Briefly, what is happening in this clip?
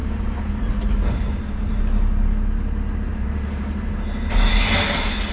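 Glass bottles crashing into the rear hopper of a Dennis Elite refuse truck as a bin is tipped, tailing off into scattered clinks of glass.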